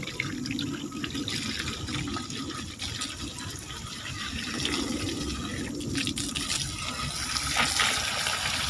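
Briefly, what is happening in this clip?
Water from a garden hose, fanned out by a hand at its open end, spraying and splashing onto a rock and bare roots.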